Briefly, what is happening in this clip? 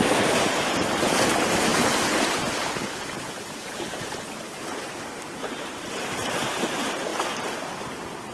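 Small sea waves lapping and breaking at the water's edge, the wash swelling and easing in slow surges.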